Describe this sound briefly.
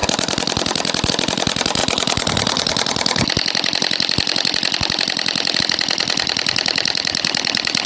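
Small model hit-and-miss engine running with a rapid, steady clatter of ticks.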